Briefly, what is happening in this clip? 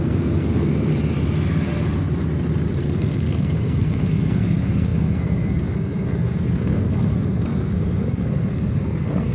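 A long line of motorcycles riding past one after another, their engines running in a steady low rumble that never lets up.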